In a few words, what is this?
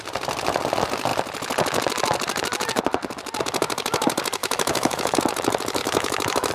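paintball marker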